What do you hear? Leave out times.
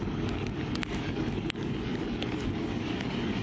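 Wind buffeting the microphone in a thunderstorm, a loud, steady, low rumble, with faint, sharp ticks scattered through it.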